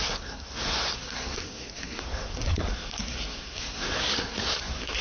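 Footsteps pushing through forest undergrowth, with twigs and brush crackling and a few sharp cracks, the clearest about two and a half seconds in.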